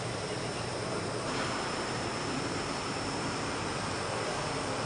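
Vertical form-fill-seal bagging machine running, a steady mechanical noise. About one and a half seconds in it turns brighter, with a thin high whine added.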